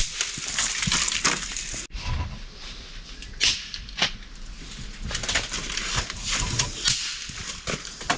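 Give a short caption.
Wooden sticks and bamboo poles knocking and clacking as they are handled and laid down: sharp, irregular knocks, a few much louder than the rest, over rustling of dry leaves and brush.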